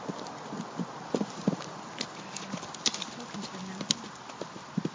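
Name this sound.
horse hooves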